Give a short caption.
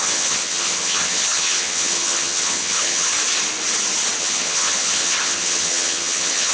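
Centrifugal spin dryer whirling a perforated basket of bolts.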